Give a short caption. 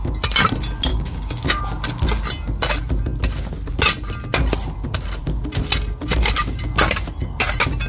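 Metal digging tool striking into stony, leaf-littered soil again and again at an irregular pace, each blow a sharp hit, some giving short ringing clinks as the blade meets glass shards and stones buried in the ground.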